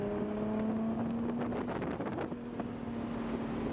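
Turbocharged 3.2-litre V6 of a 1997 Acura NSX (Garrett 3076R turbo, custom exhaust) pulling under acceleration, heard from inside the cabin. The engine note climbs for about two seconds with a thin turbo whistle rising over it. Then the note breaks with a quick burst of chatter and settles into a steady run.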